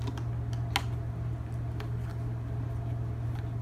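Jigsaw puzzle pieces being handled and set down on a hard surface: a few scattered light clicks and taps, the sharpest about a second in, over a steady low hum.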